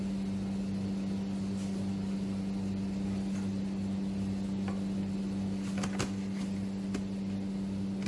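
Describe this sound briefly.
Steady low electrical hum with a stack of overtones, unchanging throughout, like a running kitchen appliance or fan motor. A few faint light clicks sit over it.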